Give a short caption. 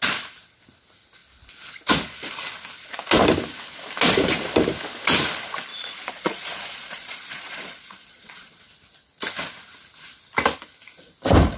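Irregular sharp knocks and thuds from bamboo being cut and handled.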